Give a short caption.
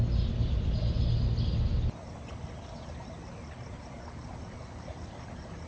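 Outdoor nature ambience of high chirping calls over a low rumble.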